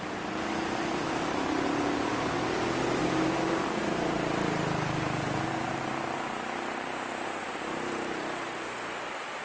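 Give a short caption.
Steady rush of a mountain river tumbling over stepped weirs, its character shifting abruptly several times.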